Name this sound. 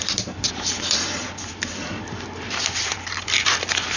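plastic bag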